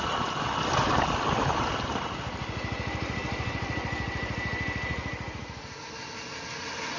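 Small motor vehicle engine running on the move, with an even pulsing beat that fades out about five and a half seconds in.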